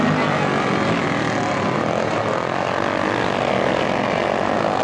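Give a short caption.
Several dirt-track racing karts' small engines buzzing together as they race around the oval, their overlapping pitches rising and falling as the karts accelerate and back off through the turns.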